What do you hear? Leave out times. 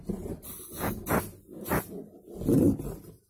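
3018 desktop CNC router's spindle bit cutting into a wooden board.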